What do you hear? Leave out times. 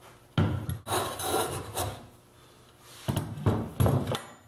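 A wooden board and a metal hand plane being handled on a wooden workbench: irregular scrapes and knocks of wood on wood.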